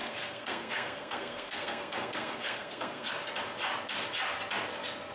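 Chalk scratching on a blackboard as words are written by hand: a quick run of short strokes, about four a second, that stops shortly before the end.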